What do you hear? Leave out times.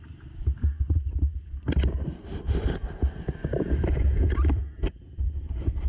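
Irregular low thumps and rumble on a helmet-mounted action camera as its wearer moves about. The thumps are handling and footfall knocks carried through the helmet.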